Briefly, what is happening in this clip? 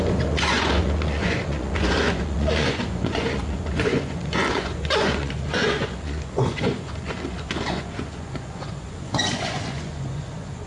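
Handfuls of sliced fresh bamboo shoots dropped into a clear plastic jar and pressed down by hand to pack them tight for pickling.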